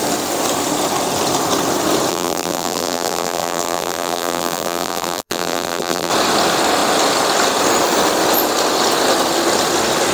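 LEGO battery-powered trains running on plastic track: a steady rolling rattle of plastic wheels on the rails with the train motor running. The sound drops out for an instant about halfway.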